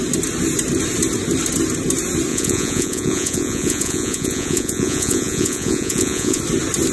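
Fastener-making machinery running steadily: a dense, continuous noise with faint sharp clicks recurring under a second apart.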